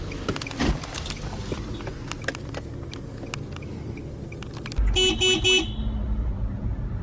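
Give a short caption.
Low vehicle rumble.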